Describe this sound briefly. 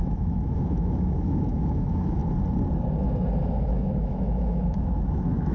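Steady, heavy wind rumble on the microphone of a bicycle-mounted camera while riding at speed.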